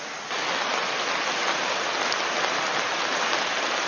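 Steady rushing noise of floodwater, stepping up in level about half a second in.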